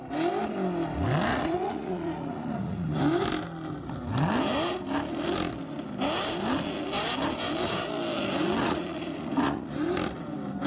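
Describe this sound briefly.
Dodge Charger R/T's V8 engine being revved hard while parked: one long rev that climbs, holds and falls away.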